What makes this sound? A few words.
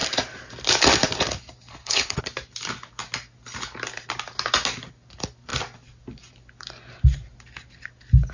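card pack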